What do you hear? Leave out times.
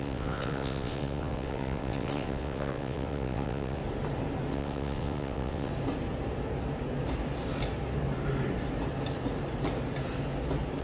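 Pan of stew boiling on a tabletop gas burner, with a metal ladle stirring and now and then clicking against the pan, over a steady low hum.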